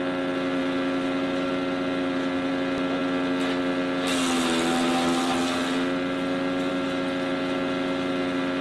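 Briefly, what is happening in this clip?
A wood chipper's engine running steadily at speed.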